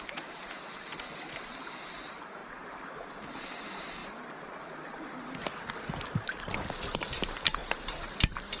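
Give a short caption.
Steady rush of river water.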